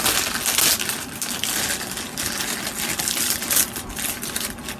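Packaging crinkling and crackling as it is handled and pulled open by hand, with a sharp crackle about half a second in, then sparser rustling.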